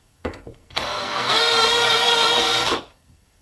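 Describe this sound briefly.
Cordless drill driving screws through metal shelf brackets into an MDF panel.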